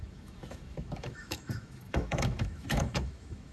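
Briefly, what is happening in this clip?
Hard knocks and clatter from MaxxAir fan mounting parts being handled and fitted on the van roof.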